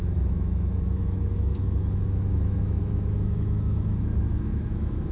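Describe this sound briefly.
Mitsubishi L200 pickup's turbocharged engine pulling at full throttle under load, heard from inside the cab as a loud, steady drone.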